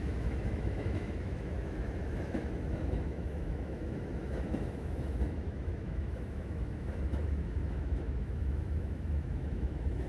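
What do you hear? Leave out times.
New York City subway train pulling into an elevated station: a heavy low rumble of the cars rolling over the rails.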